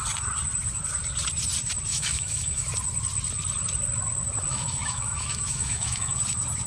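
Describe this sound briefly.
Bare hands digging and scooping damp soil and mud around a hole, with scattered small scrapes and clicks, over a low steady rumble and a thin steady high tone.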